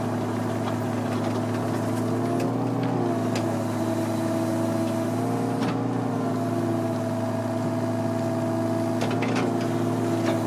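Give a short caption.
Volvo excavator's diesel engine running steadily, heard from inside the cab.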